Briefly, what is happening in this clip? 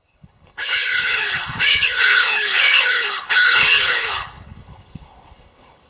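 Hadeda ibises giving their loud, harsh, repeated calls, each note arching and falling in pitch.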